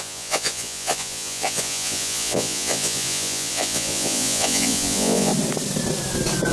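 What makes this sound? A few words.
hatchet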